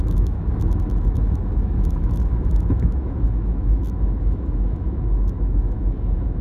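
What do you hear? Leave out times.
Steady road noise inside a moving car: a low rumble of tyres and engine at freeway speed, with faint light ticking over it.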